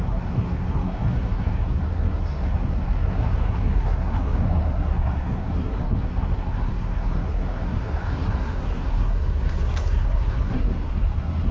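Downtown street traffic: a steady low rumble of passing vehicles.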